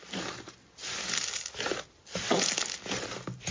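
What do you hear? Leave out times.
Slime being squeezed, stretched and kneaded by hand, giving a stream of squishy clicks and crackling pops.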